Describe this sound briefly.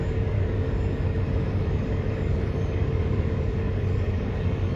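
Asphalt cold milling machine at work, its engine and cutting drum making a loud, steady, even din with a constant hum and a steady mid-pitched tone.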